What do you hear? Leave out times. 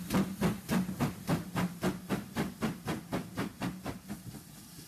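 Steam locomotive 6990 Witherslack Hall, a GWR Modified Hall 4-6-0, pulling away under steam.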